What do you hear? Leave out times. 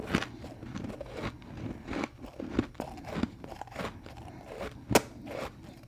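Crunchy bites and chewing of powdery humidifier frost scraped from a mini freezer.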